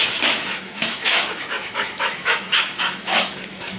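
A dog panting quickly and steadily, about three to four breaths a second.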